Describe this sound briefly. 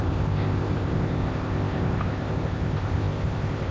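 A steady low mechanical hum and rumble runs throughout, even in level.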